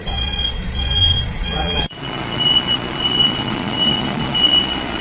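Truck reversing alarms over idling diesel engines. First comes a multi-tone chime alarm in three short bursts. After a sudden cut, a single high-pitched reversing beeper pulses about one and a half times a second.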